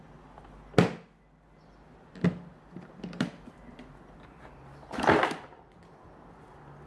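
Hard plastic knocks and clatter from a fishing seat box's tackle tray being handled and lifted out: a sharp knock about half a second in, two lighter knocks in the middle, and a longer, louder clatter past halfway.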